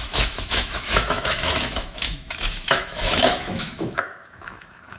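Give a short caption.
Knife cutting into the crackling skin of a rotisserie-roasted pork belly.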